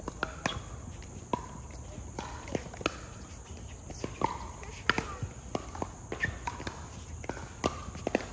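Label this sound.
pickleball paddle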